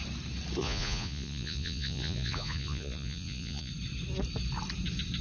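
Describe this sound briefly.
Night-time chorus of insects calling: a steady high trill, with repeated runs of fast chirps coming and going.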